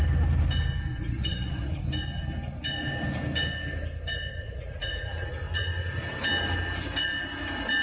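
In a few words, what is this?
train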